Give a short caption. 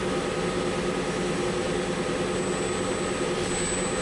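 Laboratory automation machinery running. A microplate liquid dispenser works briefly with a few short tones.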